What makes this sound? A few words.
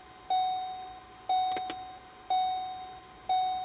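car chime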